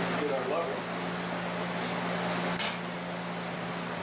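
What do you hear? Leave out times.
A steady machine hum with a low drone, and scattered clinks and knocks as a metal shelf bracket and a spirit level are handled and set against a wall.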